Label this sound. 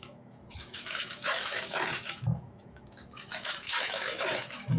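card pack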